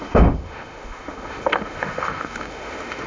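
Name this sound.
car door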